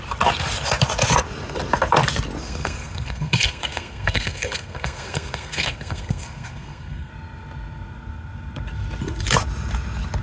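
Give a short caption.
Handling noise from unboxing a phone charger set.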